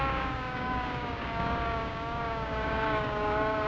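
Mechanical automobile siren wailing as a wake-up call, one long tone whose pitch sags slowly, lifts a little about three seconds in, then sags again.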